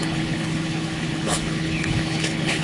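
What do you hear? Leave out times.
Steady low hum with a few scattered light clicks.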